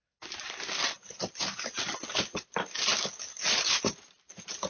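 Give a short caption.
Packing paper crinkling and rustling as it is pulled out of a shipping box and unwrapped.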